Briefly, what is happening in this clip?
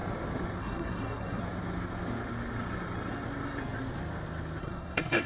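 Motorcycle engine running steadily while riding, with wind and road noise, its pitch stepping a little now and then.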